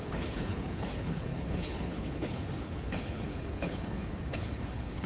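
Freight cars of a passing train rolling by close at hand: a steady rumble of steel wheels on the rails, with regular clickety-clack clicks about every two-thirds of a second.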